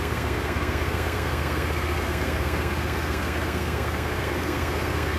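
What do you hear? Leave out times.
Tractor engine running steadily under load, driving a Fahr KH 4 rotary hay tedder through the PTO shaft.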